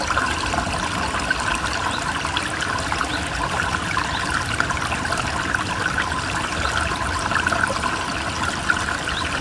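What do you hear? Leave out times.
Small forest stream running over stones: a steady trickling with many tiny splashes, even throughout.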